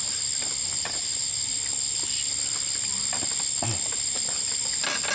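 Insects droning steadily in a continuous high-pitched buzz, with a couple of sharp clicks near the end.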